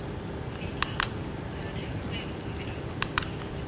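Two pairs of quick small clicks over quiet room tone, one pair about a second in and another after about three seconds: a handheld presentation remote's button being pressed while the slides fail to advance.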